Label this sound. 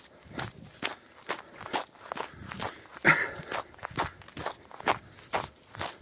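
footsteps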